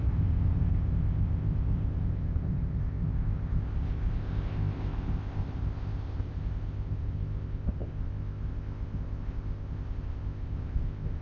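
Ferry engines droning as a steady low hum, with wind rushing over the microphone on the open deck; the rushing swells briefly about four and a half seconds in.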